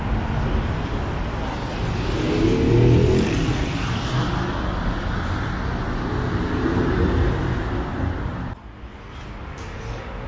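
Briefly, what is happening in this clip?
City road traffic: cars passing and accelerating, their engine hum swelling and fading.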